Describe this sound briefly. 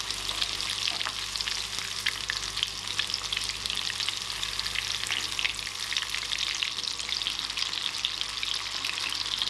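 Marinated chicken pieces deep-frying in hot oil in an iron kadai, sizzling and crackling.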